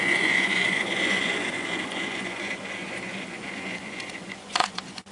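OO gauge model pannier tank locomotive and its wagons running on the track: a steady high whine with rattle that fades as the train pulls away. A few sharp clicks come near the end, and then the sound cuts off suddenly.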